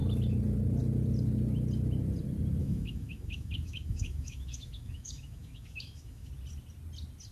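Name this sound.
SUV engine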